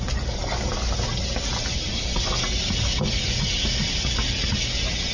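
Diced onion and celery dropping into hot olive oil in a cast iron skillet and sizzling, with small taps and scrapes as the pieces are pushed off the cutting board. One louder knock comes about three seconds in.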